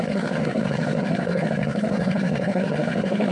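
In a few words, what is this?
boat engine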